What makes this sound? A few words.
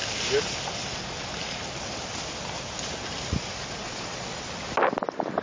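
grass rustling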